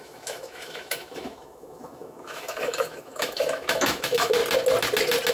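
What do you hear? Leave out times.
Blended mango juice strained through a fine mesh sieve into a metal jug.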